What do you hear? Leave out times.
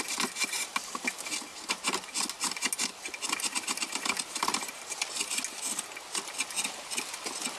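Flat steel hand tool scraping and filing the outside of a wooden kuksa clamped in a vise.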